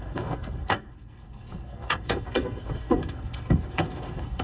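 Scattered sharp clicks and knocks from hands working under a side-by-side's metal seat frame to reach the 12 mm seat bolts. One loud knock comes about a second in, and the smaller ones are irregular after that.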